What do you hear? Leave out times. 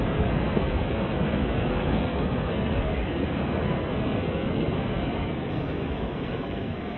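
Steady rushing noise of wind and surf, fading slowly.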